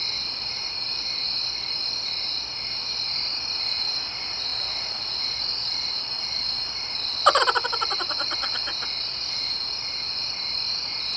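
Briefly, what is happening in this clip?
Steady night chorus of frogs and insects, unchanging throughout.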